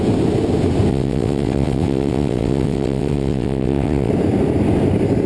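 Hot air balloon's twin propane burner firing in one long blast that starts abruptly, heating the air in the envelope during the final inflation before takeoff.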